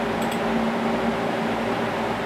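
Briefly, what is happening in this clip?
Steady background room hum with a faint steady tone in it, and a couple of faint ticks.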